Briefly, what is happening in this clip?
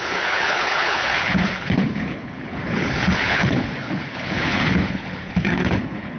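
Aerial firework shells bursting.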